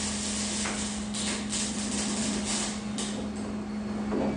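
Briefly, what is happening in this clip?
Jigsaw cutting through the steel roof panel of a 1968 Chevrolet Impala: a steady motor hum under a rough cutting noise, with scattered clicks and knocks.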